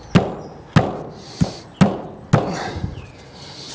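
Nails being driven into plywood soffit board overhead: six sharp strikes, about two a second, with a pause of over a second before the last.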